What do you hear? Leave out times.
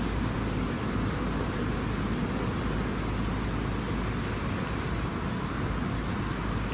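Steady, high-pitched chorus of insects trilling without pause.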